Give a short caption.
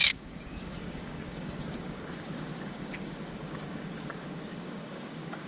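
Monk parakeet giving three loud, harsh squawks in quick succession, the first the longest. After them only a steady background hiss, with two short runs of faint rapid ticking.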